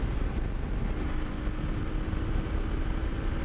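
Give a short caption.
Wind rushing over the microphone on a motorcycle ridden at highway speed, about 80 km/h, with the bike's engine running steadily underneath.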